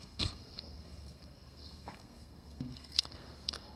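A pause in speech: a low, steady room hum with a few faint, short clicks, the sharpest about three seconds in.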